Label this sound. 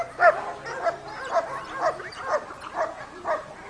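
dog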